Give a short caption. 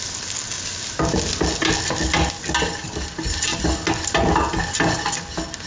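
Sliced onions and fennel seeds sizzling in hot oil in a stainless steel pan while a spatula stirs them, clicking and scraping against the metal.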